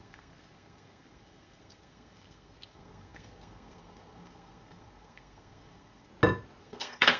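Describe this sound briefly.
Spoon and glass jar clinking and knocking against a glass mixing bowl as green seasoning is spooned into the jar.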